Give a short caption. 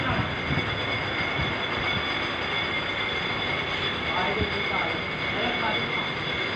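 Surgical gauze rolling machine running steadily, its rollers and drive making a constant clattering noise with a steady high whine.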